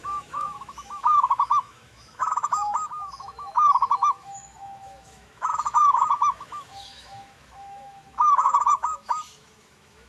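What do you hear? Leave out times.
Zebra dove (perkutut) cooing.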